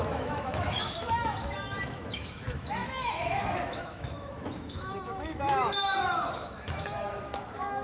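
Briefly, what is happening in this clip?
Basketball bouncing on a hardwood gym floor during play, a string of short sharp knocks through the whole stretch.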